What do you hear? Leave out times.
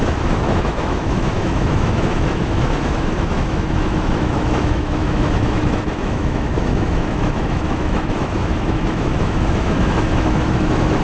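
Yamaha YZF-R6 sport bike's 600 cc inline-four engine running at a steady freeway cruise, its note holding and slowly easing lower, under heavy wind rush on the microphone.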